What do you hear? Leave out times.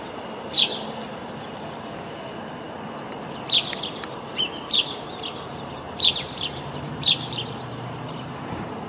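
Songbird chirping: many short, sharp, high calls in quick irregular runs.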